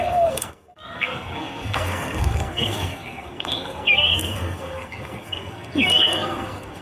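Birds chirping: short, quick calls come now and then, the clearest a little before the middle and about five and a half seconds in, over faint background noise.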